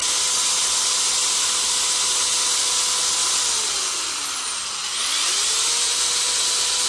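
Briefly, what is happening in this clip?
Corded electric drill running at steady high speed as it bores a pilot hole in a small wooden block, with a steady motor whine.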